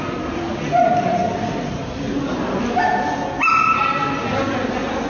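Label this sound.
dog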